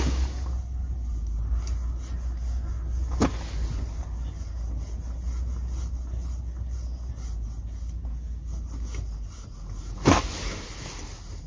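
Handling noise from fishing gear and winter clothing: rustling with a few sharp knocks, the loudest one about ten seconds in, over a low steady hum that stops about nine seconds in.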